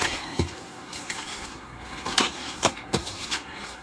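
Patterned paper being handled at a paper trimmer: faint rustling with a few scattered light taps and clicks.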